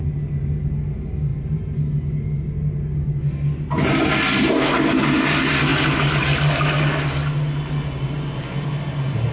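Gerber Ultra Flush pressure-assisted toilet flushing: a sudden loud whoosh about three and a half seconds in, easing off over the following few seconds, over a steady low hum.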